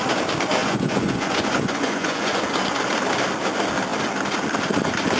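Wire shopping cart rolling over asphalt, its wheels rumbling and the metal basket rattling steadily.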